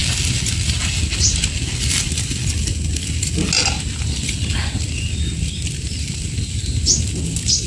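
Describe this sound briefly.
Chakuli batter with onion sizzling on a hot iron tawa over a wood fire, with scattered sharp clicks and taps.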